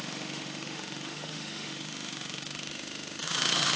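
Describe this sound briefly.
Small 5.5 hp engine of a JärnHästen tracked carrier running steadily under load as it tows a moose sled through a bog.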